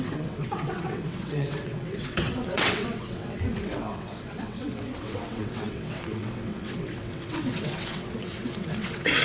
kino 813 - formen der fremdheit
26.01.2009 20:45 filmclub 813 cinema, disruption of the screening of an experimental movie called "formen der fremdheit" by karola schlegelmilch. silence, hum from the speakers, muttering in the audience.